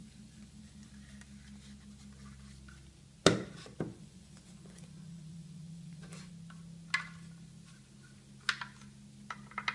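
Hard plastic parts of a Play-Doh Fun Factory toy press being handled: one sharp knock a little under three and a half seconds in and a smaller one just after, then a run of light clicks and taps as the red shape plate is fitted into the press's slot. A faint steady low hum lies underneath.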